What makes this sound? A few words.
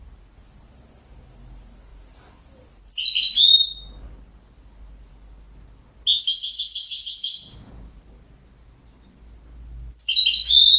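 goldfinch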